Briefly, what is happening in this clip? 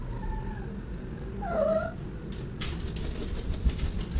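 Domestic cat meowing: a couple of faint meows.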